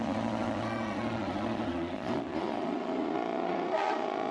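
Heavy truck engine running steadily as the truck passes, fading out about two seconds in. Near the end come two short, loud sounds about a second apart.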